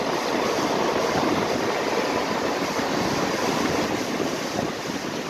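A swollen, muddy mountain river rushing through white-water rapids, a steady, unbroken noise.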